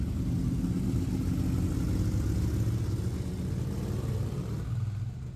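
Two motorcycles riding along the street below, their engines running with a steady, deep exhaust note that eases slightly near the end.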